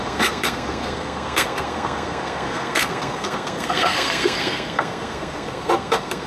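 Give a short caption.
Small knife blade shaving and scraping a bamboo rod section, giving irregular sharp clicks as the blade catches and bites.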